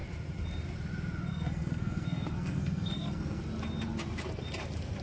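A vehicle engine running steadily, with short high beeps repeating about every three-quarters of a second.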